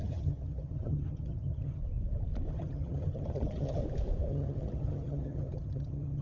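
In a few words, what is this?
wind noise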